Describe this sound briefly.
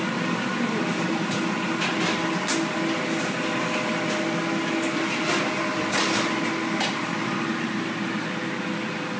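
Steady hum of commercial kitchen equipment.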